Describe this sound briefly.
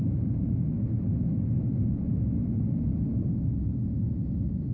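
Steady low rumble of an airliner's jet engines and rushing air, heard inside the passenger cabin during the climb after take-off.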